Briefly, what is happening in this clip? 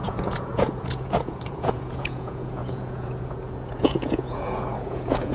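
Close-miked chewing and biting of chewy straw-grilled hagfish, with many short wet mouth clicks.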